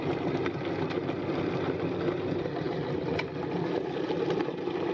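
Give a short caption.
Electric meat grinder running steadily under load, grinding whole herring through its auger and cutting plate.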